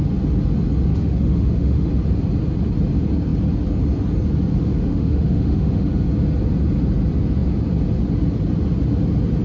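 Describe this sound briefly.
Steady cabin drone of an Airbus A320neo's Pratt & Whitney PW1100G geared turbofan engines and airflow, heard from a window seat over the wing while the airliner descends on approach. The noise is a constant low rumble with little change in level.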